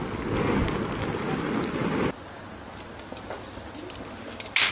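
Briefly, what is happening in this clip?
Charcoal fire in a metal grill catching from burning kindling.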